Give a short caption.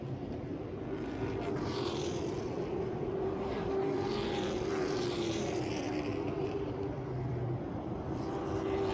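A field of short-track stock cars racing around the oval, their engines revving up and falling back as they go through the turns.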